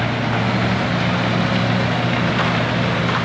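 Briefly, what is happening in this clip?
John Deere 1470E forestry harvester's diesel engine running steadily under working load, with the machine's working noise swelling a couple of times as the crane and harvester head move.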